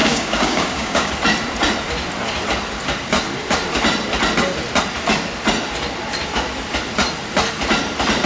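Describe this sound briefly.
E001 series 'Train Suite Shiki-shima' train passing.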